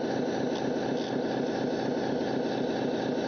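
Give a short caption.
Small electric motor and gearing of an RC truck during a winch recovery, running with a steady, even whir.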